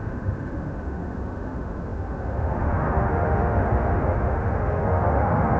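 Airbus A320 jet engines during the landing roll: a thin, steady whine fades out, then a broad rushing roar swells about halfway through and holds, as the engines spool up into reverse thrust to slow the aircraft.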